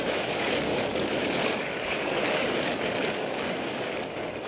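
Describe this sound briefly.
Wind rushing over the microphone from riding fast downhill.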